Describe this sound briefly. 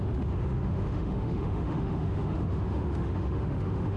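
Steady low rumble of road, tyre and engine noise heard inside a car cabin while driving on a highway.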